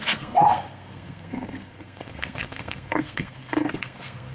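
Cavalier King Charles Spaniel puppies playing: one short high yip about half a second in, then two brief lower growly calls a little after three seconds in, with faint clicks and scuffles of small paws in between.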